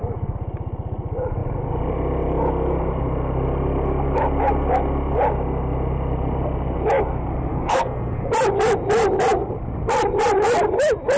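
Motorcycle engine running steadily under a few faint barks. About seven and a half seconds in, dogs close to the bike start barking loudly and repeatedly, about a dozen sharp barks at two to three a second.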